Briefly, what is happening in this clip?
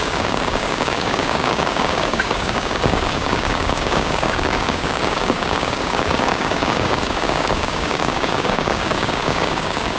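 Steady rain falling, an even hiss flecked with the fine ticks of individual drops.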